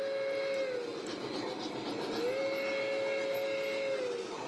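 SoundTraxx Tsunami2 sound decoder in a G-scale Bachmann Shay sounding its steam whistle through the locomotive's speaker. There are two long blasts: the first ends just under a second in, the second starts a little after two seconds. Each drops in pitch as it dies away, over a steady noisy background of the locomotive's running sounds.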